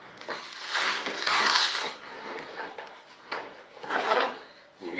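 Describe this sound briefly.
Rustling and crinkling of vacuum-bagging film and breather cloth being pulled off and bunched up from composite layups, in irregular bursts.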